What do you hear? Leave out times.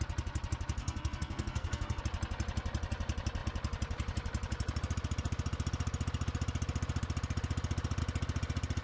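Small gasoline engine on a power sprayer being started by hand.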